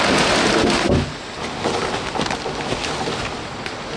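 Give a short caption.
Hewn wooden beams being handled on a leaf-littered slope.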